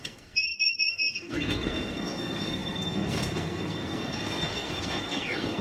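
Funicular car's door warning beeper sounding a quick string of about half a dozen beeps, followed by a steady high whine over the rumble of the car as the doors open. The whine glides down in pitch near the end.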